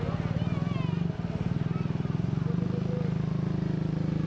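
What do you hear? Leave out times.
Crowd voices over the steady running of a motorized parade float's engine.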